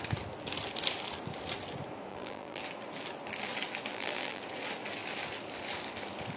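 Rustling and scattered small clicks of jewellery pieces being handled and put away.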